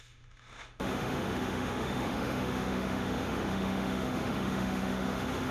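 Wood-Mizer LT35 band sawmill running steadily, its engine and turning band blade a loud, even hum, coming in abruptly about a second in as the sawhead moves up to the log.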